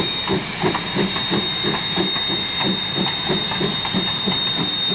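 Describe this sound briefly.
NZR KA-class 4-8-4 steam locomotive KA 945 starting a train.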